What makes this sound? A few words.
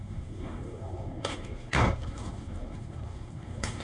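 thump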